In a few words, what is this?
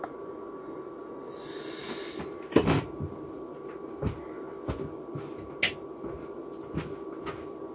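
room tone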